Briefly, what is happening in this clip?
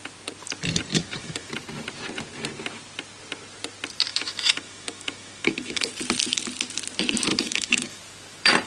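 Scattered clicks and taps of pliers and a circuit board against the metal of a molten-solder desoldering pot.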